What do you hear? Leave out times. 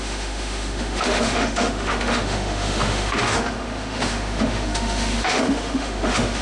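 Komatsu PC120-6 tracked excavator working: the diesel engine runs at a steady hum while the bucket scrapes soil and brush, with irregular clanks and knocks from the bucket and arm linkage.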